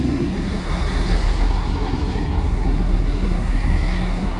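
Class 158 diesel multiple unit passing close by: low diesel engine note and a heavy rumble of the train on the rails, loudest about three seconds in.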